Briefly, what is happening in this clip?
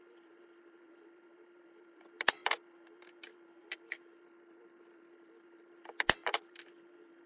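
Steel letter stamps struck with a hammer into a flat silver ring blank on a steel bench block.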